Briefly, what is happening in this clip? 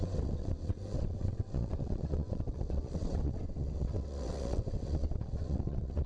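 Wind buffeting the microphone of a camera on a moving motorcycle, loud and rumbling, over the steady low drone of the bike's engine at cruising speed.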